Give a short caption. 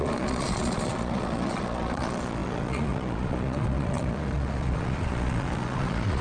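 Stunt scooter wheels and deck knocking and clattering on asphalt as tricks are landed.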